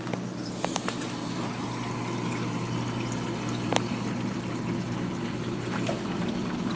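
Reef aquarium's water running with a steady trickle over a low, steady hum, with a few light clicks about half a second in and a sharper one about three and a half seconds in.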